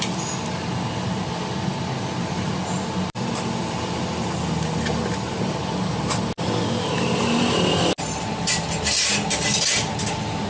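A steady mechanical hum, with a few sharp clinks near the end.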